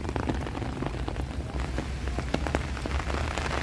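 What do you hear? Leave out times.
Steady rain falling, a dense patter of drops over a constant low rumble.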